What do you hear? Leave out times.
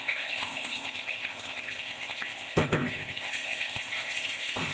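Steady rushing hiss of a gas wok burner under a wok of oil heating up. A few short knocks of a metal ladle against the wok come through it.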